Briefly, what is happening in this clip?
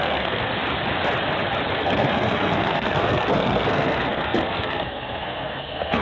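Earthquake rumble: a loud, steady rushing roar of a shop being shaken, starting suddenly and holding without a break.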